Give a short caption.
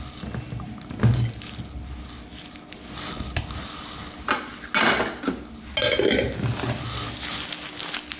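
Plastic film crinkling and rustling as a sausage's casing and its wrapping are peeled off and crumpled by hand, with scattered clinks and knocks of utensils against a glass jar and a stainless steel worktop.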